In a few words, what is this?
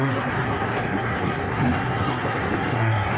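ambient noise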